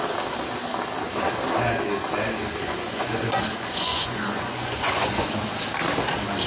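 Instant noodles in laksa broth bubbling in a saucepan, a low steady simmer. Three sharp clicks of a wooden chopstick against the pot stand out over it.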